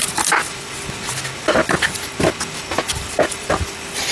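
Kitchen knife cutting peeled fresh cassava roots lengthwise on a cutting board: scattered irregular cuts and taps of the blade on the board, the sharpest a little before two seconds in and several more near the end.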